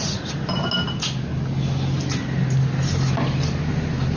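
Light clinks and taps of fingers and food against ceramic plates and bowls as rice and curry are eaten by hand, a few sharper clicks among them, over a steady low hum.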